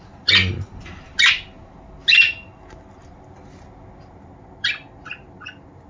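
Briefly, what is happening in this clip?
Budgerigar chirping.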